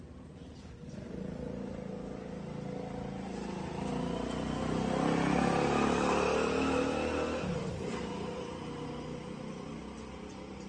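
A motor vehicle passing by: its engine swells over several seconds, is loudest around the middle, then fades away.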